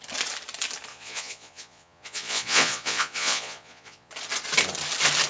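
Clear plastic bags of LEGO bricks being handled and squeezed, the plastic crinkling and the loose pieces rattling inside, in several bursts.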